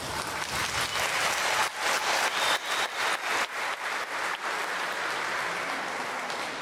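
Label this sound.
applause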